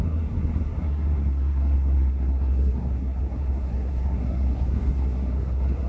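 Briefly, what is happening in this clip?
A CRJ900's rear-mounted General Electric CF34 turbofans heard from inside the cabin during taxi: a steady hum and low rumble with a thin whine.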